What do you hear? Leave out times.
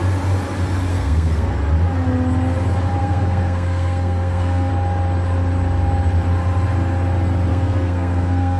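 Huina 1580 RC excavator's electric motors running under load as it works its arm and bucket.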